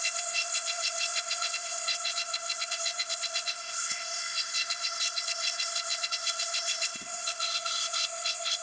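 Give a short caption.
Handheld electric engraving tool's motor whining at a steady high pitch, with a fast run of scratchy ticks as its fine bit cuts lines into stone.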